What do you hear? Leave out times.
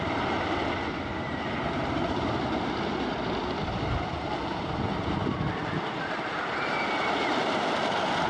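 Wooden roller coaster train running along its track, a steady rumbling roar with rattle that swells and eases as the train moves along the circuit.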